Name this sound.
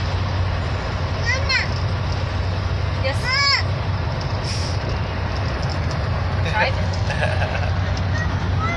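car interior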